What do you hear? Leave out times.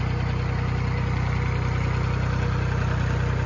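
Massey Ferguson 251XE tractor's three-cylinder diesel engine running at a steady speed as the tractor drives along, heard close up from the seat.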